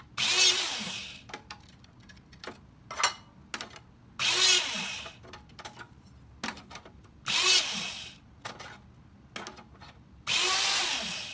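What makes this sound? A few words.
hydraulic punch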